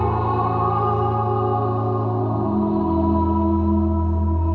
Moscow Immaculate Conception Catholic Cathedral - Novus Ordo p1
Moscow Immaculate Conception Catholic Cathedral - Novus Ordo